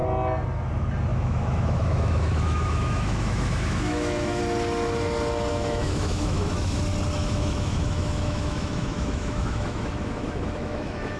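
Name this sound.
freight train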